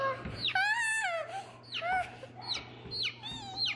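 A baby chicken (chick) peeping, with a string of short, sharply falling high peeps, about six in four seconds, and a few longer calls among them.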